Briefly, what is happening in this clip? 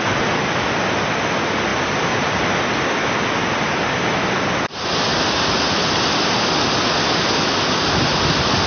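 Steady rush of water falling from a tall mountain waterfall onto boulders, in several clips cut together.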